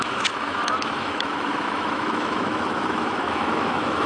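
Yamaha XT660R motorcycle's single-cylinder engine running steadily while riding, with wind rushing over the microphone and a few light clicks in the first second and a half.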